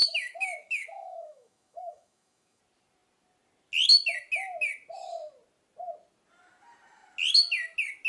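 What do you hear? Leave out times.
Orange-headed thrush singing.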